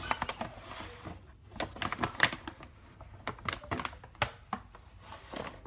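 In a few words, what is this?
paper bag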